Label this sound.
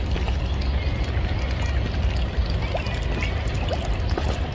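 birds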